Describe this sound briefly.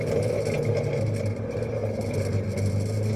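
Side-by-side UTV engine running as it is driven slowly along a dirt trail, its pitch rising and falling a few times with the throttle.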